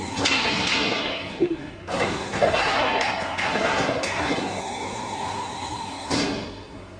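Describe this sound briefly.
Steel meat hooks and the stainless-steel loading crane arm and rails clanking as a beef quarter is hooked on: half a dozen sharp metallic knocks at uneven intervals, each leaving a ringing tone.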